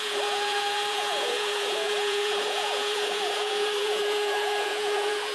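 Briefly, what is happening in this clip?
CNC router engraving a logo into an oak board with a 45-degree V-bit: the Kress router spindle runs with a steady high whine, while the axis motors give warbling tones that rise and fall in pitch as the bit traces the design.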